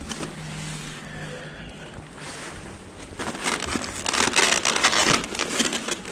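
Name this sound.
takeout bag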